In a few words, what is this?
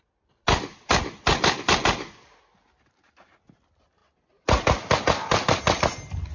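handgun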